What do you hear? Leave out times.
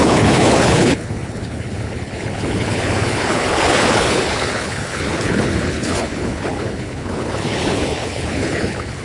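Small sea waves washing up and breaking on a sandy shore, with wind rumbling on the microphone.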